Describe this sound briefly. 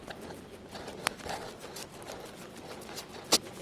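Footsteps through long rough grass: irregular sharp clicks and rustles.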